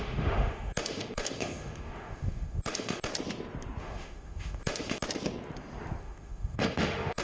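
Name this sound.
rifle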